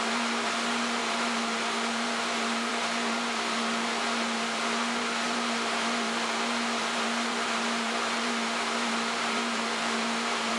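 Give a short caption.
Lobster warehouse pumps running: a loud, steady low hum over an even hiss that does not change.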